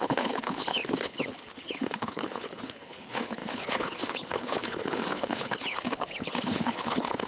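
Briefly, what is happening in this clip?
A crowd of ducklings peeping steadily, with a busy clatter of their bills pecking at a metal dish.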